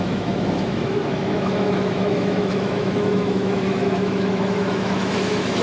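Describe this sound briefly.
A fishing boat's engine running with a steady, even drone.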